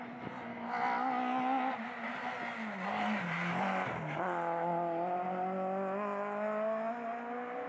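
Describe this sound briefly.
A rally car's engine at full race pace coming up to a hairpin.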